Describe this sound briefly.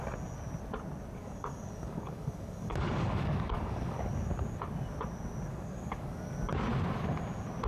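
Aerial fireworks shells bursting.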